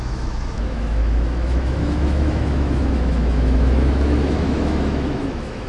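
Low rumble of a passing vehicle, building over a few seconds and dying away about five and a half seconds in.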